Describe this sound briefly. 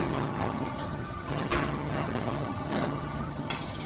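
Automatic double J hook making machine running.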